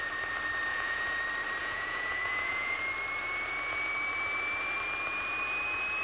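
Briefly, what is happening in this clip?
Single-engine light propeller aircraft's piston engine brought up to takeoff power for the takeoff roll.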